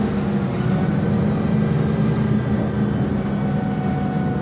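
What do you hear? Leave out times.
Cabin sound of a Mercedes-Benz Conecto G articulated bus under way: its OM457LA turbo diesel engine and cooling fan drone steadily, the pitch shifting with speed.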